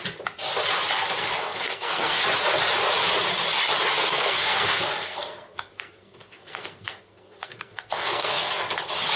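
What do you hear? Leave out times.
Kittens scrambling through a heap of packing paper, the paper crinkling and rustling.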